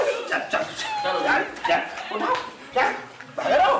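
Men crying out in short, wordless yelps and shouts during a scuffle.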